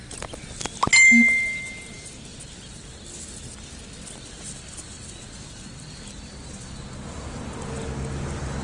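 A few light knocks, then a sharp metallic clink about a second in that rings briefly with one clear tone and fades. A low hum slowly builds toward the end.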